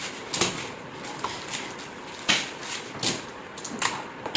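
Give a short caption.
Irregular knocks, clicks and clatter as metal drawer-slide channels and laminated wood panels are handled, positioned and set down on a worktable.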